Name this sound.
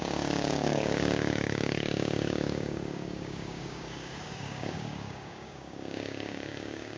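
motorcycle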